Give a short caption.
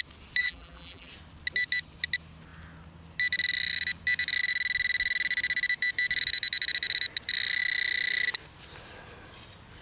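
Handheld metal-detecting pinpointer probe beeping as it is worked over a dug plug of soil: a few short beeps.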